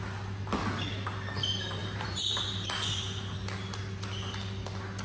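Table tennis rally ending: a few sharp clicks of the ball off the bats and the table, then some short ringing pings, over a steady low hum in the hall.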